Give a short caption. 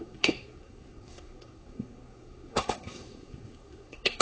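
Kitchen utensils knocking on a chopping board or plate during burger preparation.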